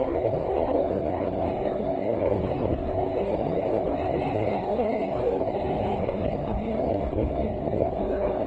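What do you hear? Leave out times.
Loud, steady wind rushing over an action camera's microphone in flight on a tandem paraglider.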